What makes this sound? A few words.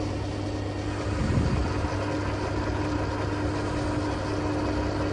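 lathe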